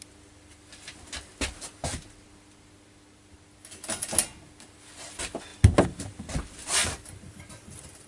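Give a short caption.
Hard tools and drill bits being handled and swapped: scattered clicks and knocks.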